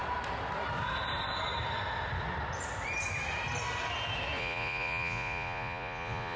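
Echoing ambience of an indoor volleyball gym between rallies: voices and calls carry across the hall, with a few thuds of a ball bouncing on the court floor.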